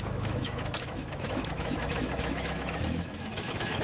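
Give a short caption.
1923 International Harvester McCormick-Deering Model M 1-1/2 HP throttle-governed stationary gas engine running with a fast, even clatter.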